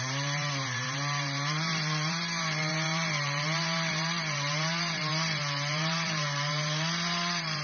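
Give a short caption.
Husqvarna 372 XP two-stroke chainsaw.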